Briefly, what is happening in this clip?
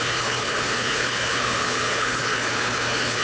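Pattern Beauty blow dryer running continuously, a steady rush of air with a low hum underneath.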